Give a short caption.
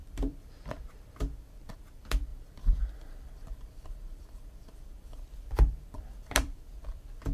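Paper trading cards being slid off a stack and moved from hand to hand, making irregular light clicks and snaps as each card is flicked over, a few of them sharper than the rest.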